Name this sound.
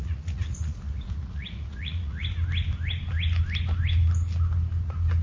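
bird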